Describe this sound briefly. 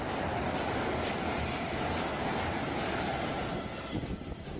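Peppercorn A1 Pacific steam locomotive 60163 Tornado pulling out: even exhaust chuffs with steam hiss.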